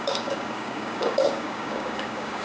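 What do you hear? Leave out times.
Cherries dropping from a plastic bag into a plastic blender cup: a few separate knocks and clicks.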